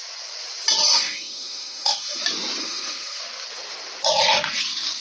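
A metal spoon stirring freshly added rice in a steel pot of peas. There are a few short scraping clinks against the pot, the longest cluster near the end, over a faint steady hiss.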